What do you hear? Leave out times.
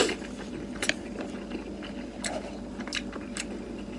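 Close-up eating sounds: a man chewing and biting into a hamburg steak with rice, with wet mouth noises and many short clicks.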